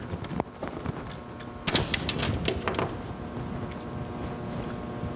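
Plugs and cords being handled on a metal test bench: scattered clicks and knocks, with a steady hum coming in about two seconds in.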